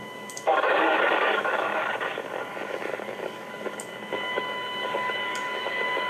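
Radio static hissing through a speaker, cutting in suddenly about half a second in, over a faint steady high whine.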